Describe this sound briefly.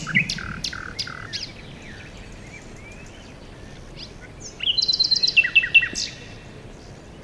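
Small songbirds singing.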